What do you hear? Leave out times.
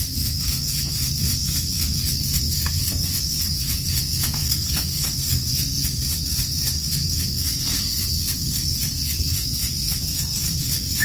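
A chakapa leaf-bundle rattle shaken steadily with a dry, rapid, even rustle, over a steady high insect chorus.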